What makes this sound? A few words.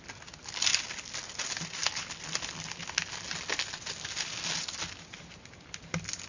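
plastic wrap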